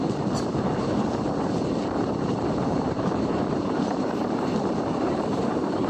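Steady running noise of a passenger train coach in motion, heard at its open door: wheels rolling on the rails and rushing wind.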